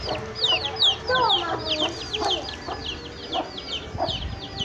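Domestic chick peeping: a steady run of short, high, falling peeps, about five a second.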